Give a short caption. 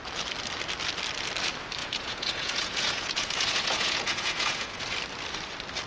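Thin clear plastic bag crinkling as fingers handle and open it.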